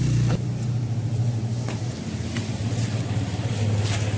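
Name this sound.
vehicle engine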